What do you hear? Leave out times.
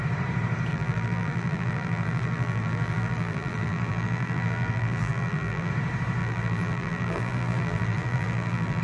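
John Deere 8345R tractor's diesel engine running steadily, heard from inside the cab as a low drone, while the grain cart's auger unloads corn into a semi trailer.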